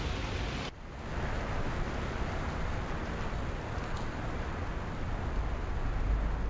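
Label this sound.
traffic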